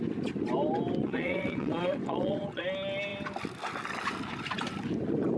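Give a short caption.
Wind buffeting the microphone on an open boat, a steady low rumble.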